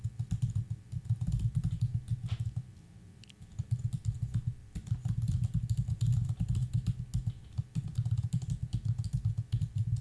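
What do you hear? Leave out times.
Typing on a computer keyboard: runs of rapid key clicks broken by short pauses.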